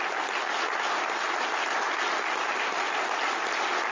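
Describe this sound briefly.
Audience applauding: steady, dense clapping that holds at an even level throughout.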